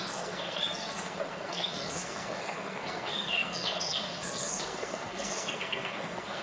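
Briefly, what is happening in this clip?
Shallow stream rushing steadily over low rock ledges in small cascades, with many birds chirping and calling throughout; a few calls are rapid trills.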